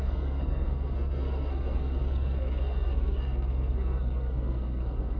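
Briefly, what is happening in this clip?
Car driving, heard from inside the cabin: a steady low rumble of engine and tyres on the road, with a higher hiss that comes and goes in stretches.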